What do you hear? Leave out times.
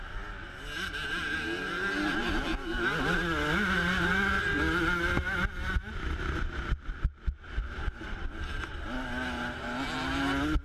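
2008 Yamaha YZ125 single-cylinder two-stroke motocross bike racing, its engine revving up and down over and over with brief sudden drops where the throttle is chopped, under a steady low wind rumble on the microphone.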